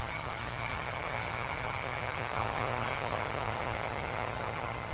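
Boeing 747 jet engines running with a steady low rumble and a faint steady whine as the airliner touches down and rolls out along the runway.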